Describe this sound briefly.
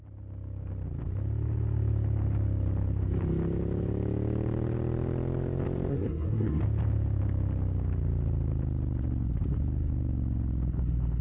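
Ducati Monster 1200 R's 1198 cc L-twin engine heard close at its full Termignoni exhaust.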